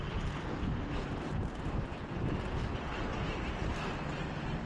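Wind noise on the microphone: a steady low rush that swells and eases in uneven gusts.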